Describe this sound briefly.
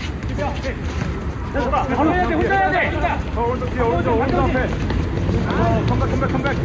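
Futsal players' voices calling out over a steady low background rumble.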